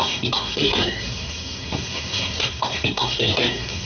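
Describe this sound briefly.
Metal ladle clanking and scraping against a wok as egg fried rice is stir-fried and tossed, with the rice sizzling.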